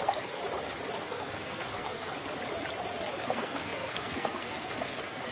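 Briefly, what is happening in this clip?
Small, shallow stream running over stones: a steady wash of flowing water, with a few faint clicks now and then.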